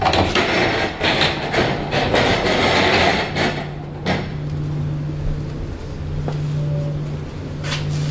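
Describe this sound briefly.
Large metal-framed kiln doors being pulled open.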